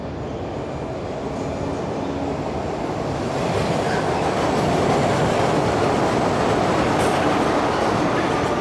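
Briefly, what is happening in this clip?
Metro train passing through an underground station.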